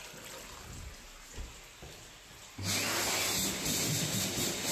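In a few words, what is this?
hand dryer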